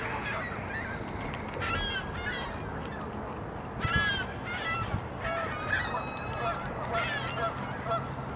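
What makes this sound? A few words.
geese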